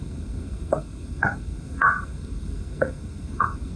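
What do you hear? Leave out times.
Soft breath out.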